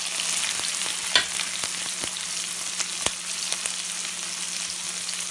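Chopped onions sizzling in hot mustard oil in a steel pan, a steady frying hiss with a few sharp clicks scattered through it.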